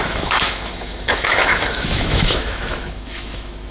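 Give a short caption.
A person getting up from a leather sofa and walking: clothes and leather rustle.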